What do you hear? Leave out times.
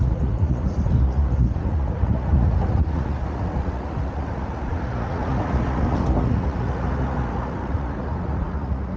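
Downtown street traffic heard from a moving bicycle, with wind rumbling on the microphone.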